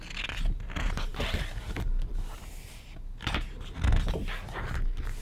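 Pages of a thick photobook being handled and turned: soft paper rustling and swishing, with one sharper paper sound about three seconds in.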